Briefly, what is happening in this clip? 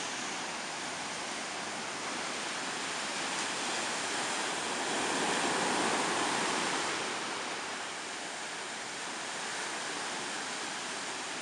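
Rough sea surf breaking on a sand beach in a storm.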